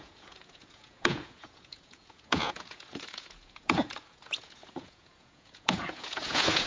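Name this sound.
chopping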